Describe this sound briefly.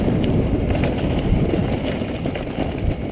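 Mountain bike riding downhill on a dirt and loose-gravel trail, recorded by a GoPro on the rider: a steady, muffled rumble of tyres and wind, with scattered small rattles and knocks from the bike.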